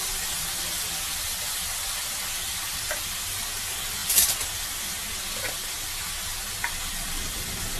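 Chicken pieces and onions sizzling steadily in an aluminium kadai on a gas stove, with a few light clicks and one short, louder burst of sizzle about halfway through.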